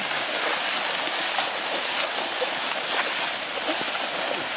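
Steady rustling and swishing of dry oat stalks as a loaded plastic sled is dragged through the field, with footsteps crunching through the stalks.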